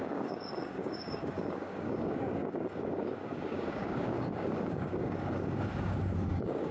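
Diesel engines of a bulldozer and dump trucks running steadily, with a deeper steady hum from about four and a half to six and a half seconds in.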